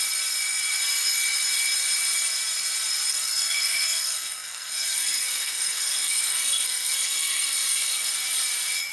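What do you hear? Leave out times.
Small hand-held electric motor pressed against the rim of a gimbal-mounted gyroscope wheel, whirring with a rubbing hiss as it spins the wheel up to speed. It falters briefly late on.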